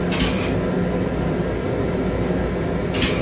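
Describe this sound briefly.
Running noise of an M7 electric railcar in motion, a steady low rumble heard inside its small restroom.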